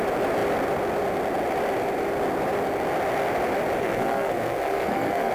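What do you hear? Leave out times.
In-flight audio from a small camera mounted on a homemade twin-motor foam RC plane: a very loud, steady rush of wind and electric-motor noise, with a faint steady hum from the spinning pusher props.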